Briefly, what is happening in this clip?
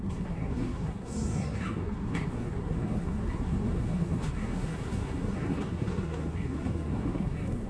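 Bus engine and road noise heard from inside the passenger cabin while the bus drives along, a steady low rumble with occasional light rattles from the interior.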